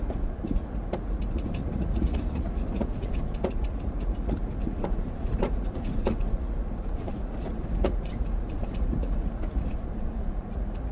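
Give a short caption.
Lexus GX460 SUV driving slowly over bumpy, debris-strewn beach sand, heard from inside the cabin.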